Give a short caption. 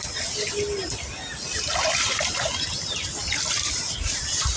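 Small birds chirping.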